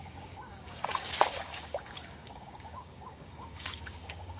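Water splashing as a hooked snakehead thrashes at the surface while being fought and reeled in on a soft frog lure. The biggest splash comes about a second in, with smaller ones later and another near the end.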